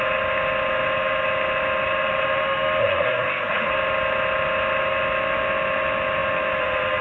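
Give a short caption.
FPV quadcopter's electric motors and propellers whining steadily.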